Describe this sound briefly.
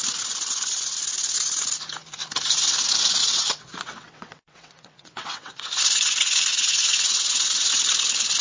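Steel of a cleaver blade being sanded in long, steady abrasive passes.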